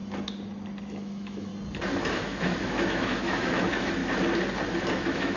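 A faint steady hum with a few light clicks. Then, from about two seconds in, a hand-cranked manual food chopper is turned, its blades whirring and clattering as they chop grilled peppers and tomatoes.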